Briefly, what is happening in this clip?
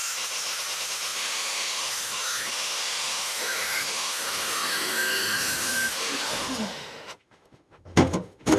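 A power tool working steel.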